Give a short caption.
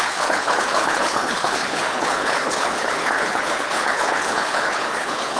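A group of people applauding.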